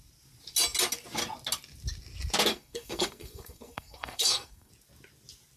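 Irregular clinks and knocks of metal dishes and utensils being handled, in several short clusters over a few seconds, followed by a few sharp single ticks.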